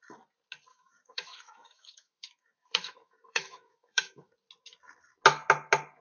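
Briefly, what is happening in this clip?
A stirring utensil knocking and clicking against a stainless steel pot while rice is stirred into simmering liquid.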